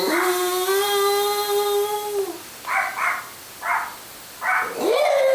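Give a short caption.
Small long-haired dog howling: three long howls.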